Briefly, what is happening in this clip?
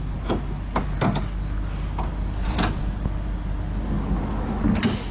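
A portable fridge's lid and latches being handled: a series of sharp clicks and knocks at irregular intervals, over a steady low hum.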